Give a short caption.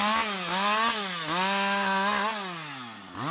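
Husqvarna 560 XP two-stroke chainsaw revved in quick bursts, rising to full speed and dropping back again and again, as it cuts branches off a felled tree.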